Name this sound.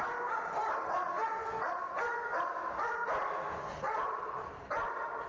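dog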